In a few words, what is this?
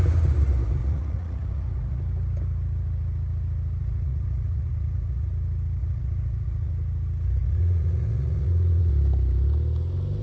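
car exhaust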